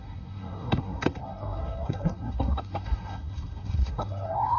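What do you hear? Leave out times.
Hens calling: several drawn-out squawking calls.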